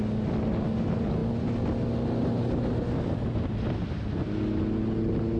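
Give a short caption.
Kawasaki ZX-10R's inline-four engine running at road speed, its pitch rising and falling in steps as the bike is ridden through bends, under constant wind rush on the microphone.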